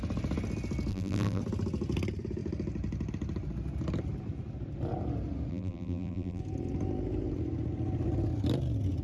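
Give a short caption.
Several motorcycles riding past one after another on gravel, their engines rising and falling in pitch as each goes by, with a few sharp clicks along the way.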